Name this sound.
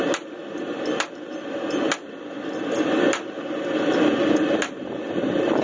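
hammer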